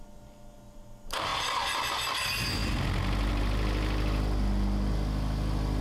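Freshly built forged SR20DET turbo four-cylinder starting: after about a second of cranking it fires suddenly and loudly, then settles by about the middle into a steady idle.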